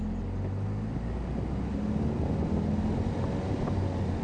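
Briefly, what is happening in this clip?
Car driving on rough, patched asphalt.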